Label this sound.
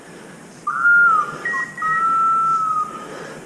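beeper collar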